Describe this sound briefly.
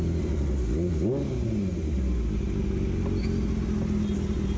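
Kawasaki Z900's inline-four engine running as the bike slows.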